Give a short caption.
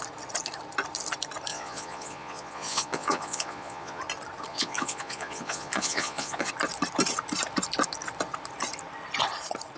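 Close-miked eating by hand: chewing and wet mouth clicks, with fingers scraping khichuri off a steel plate.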